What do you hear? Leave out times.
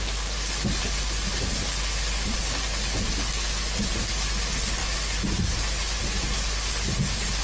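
Chicken and vegetable mince frying in a non-stick pan: a faint, steady sizzle.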